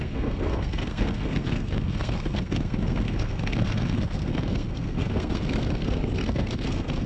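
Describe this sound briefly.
Wind buffeting the microphone of a mountain bike's mounted camera on a fast descent, over the rumble of knobby tyres rolling on dirt singletrack. Many small clicks and rattles from the bike over the bumps run through it.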